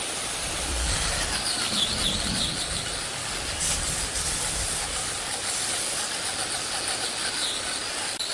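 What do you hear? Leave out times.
A heavy machine's engine running, its low rumble pulsing unevenly, with high metallic squeals coming and going.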